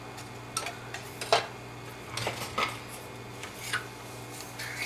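Wire whisk clinking and scraping against a stainless steel saucepan of thick cheese sauce, in a few scattered strokes, the sharpest clink about one and a half seconds in.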